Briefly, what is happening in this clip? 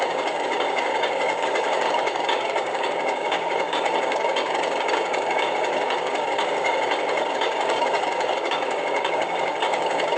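A DCC sound decoder in an OO-gauge Accurascale Class 37/0 model plays a Class 37's English Electric diesel engine through the model's small speaker as the loco slows to a stop.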